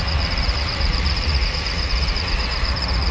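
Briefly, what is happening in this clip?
Airbus A330neo's Rolls-Royce Trent 7000 engines at taxi power: a low, steady rumble with a rushing hiss that swells and eases a little. Crickets trill steadily at a high pitch over it.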